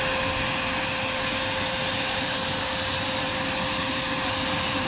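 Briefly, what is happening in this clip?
Turbine-powered Vario MD600N model helicopter running: a steady turbine whine over rotor noise.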